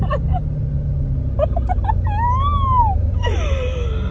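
Jeep Grand Cherokee Trackhawk's supercharged 6.2-litre V8 running at low speed, a steady low rumble heard inside the cabin. Brief wavering vocal sounds, rising and then falling in pitch, come over it in the second half.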